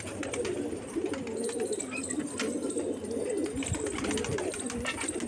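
Several domestic pigeons cooing continuously, their low wavering calls overlapping, with scattered light clicks and taps.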